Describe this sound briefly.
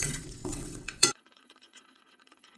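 A metal spoon stirring diced raw meat and vegetables in a glass bowl: wet squishing and scraping.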